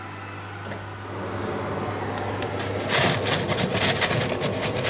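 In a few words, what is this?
forge fire tool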